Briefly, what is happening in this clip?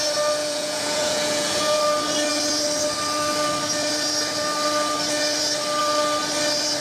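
CNC router spindle whining steadily while its carving bit cuts relief patterns into a wooden door panel, with the noise of the bit cutting through the wood.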